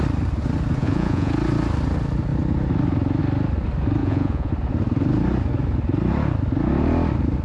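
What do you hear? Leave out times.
Off-road motorcycle engine running loud, revving up and down continuously as it rides over rough ground, with scattered clatter.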